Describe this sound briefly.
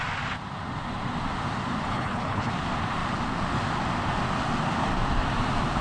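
John Deere S780 combine's diesel engine and threshing machinery running steadily while harvesting corn.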